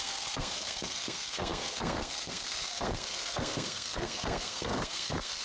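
Kerala festival fireworks (vedikkettu): about a dozen loud firecracker bangs, irregularly spaced at roughly two a second, over a steady crackling hiss of burning fireworks.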